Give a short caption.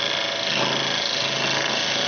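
A turning tool cutting spinning Golden Cypress on a wood lathe.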